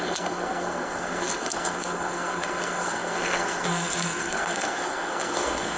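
Police body-camera audio: steady roadside noise with a faint hum, scattered clicks and rustling from the wearer's movement, and two short high beeps about four seconds in.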